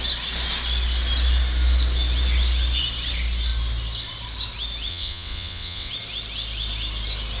Early morning, Chicken sounds, Birdsong, Dogs barking, at the Hostel